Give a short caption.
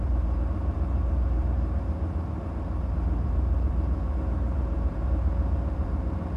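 A tugboat's 450-horsepower engines running at a constant speed: a steady, heavy low rumble with a steady hum above it that does not change.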